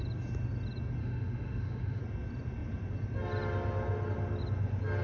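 Approaching CN freight train: the diesel locomotives rumble steadily, then the lead locomotive's air horn sounds a long blast about three seconds in and starts a second blast near the end, as a grade-crossing warning.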